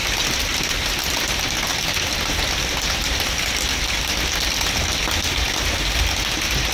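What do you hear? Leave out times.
Light rain falling: a steady hiss full of fine, quick drop ticks.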